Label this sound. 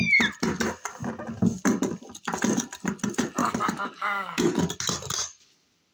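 toy handling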